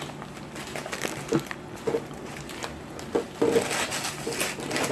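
Soft, scattered rustling and crinkling of deli paper sandwich wrappers being handled, with a few light taps.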